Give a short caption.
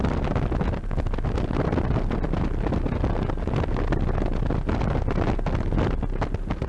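Porsche 992 GT3's 4.0-litre flat-six at full throttle, heard from inside the cabin with heavy wind noise.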